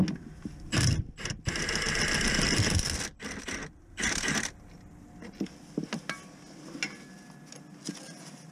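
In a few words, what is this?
power tool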